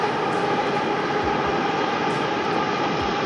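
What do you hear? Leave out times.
Metro train running past on an elevated viaduct.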